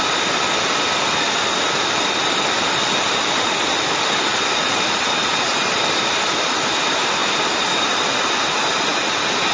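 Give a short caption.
F-35A Lightning II's turbofan running at ground idle during hot-pit refueling: a steady rushing noise with high steady whines.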